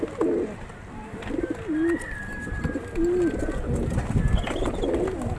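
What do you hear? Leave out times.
Domestic pigeons in a wire loft cooing over and over.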